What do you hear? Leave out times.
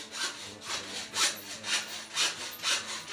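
Hand sawing.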